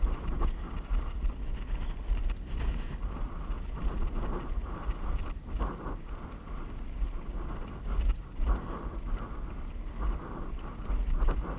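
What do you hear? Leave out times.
Mountain bike riding fast downhill over a loose, rocky dirt track: wind buffeting the microphone as a steady low rumble, with irregular knocks and rattles as the tyres hit stones and the bike jolts.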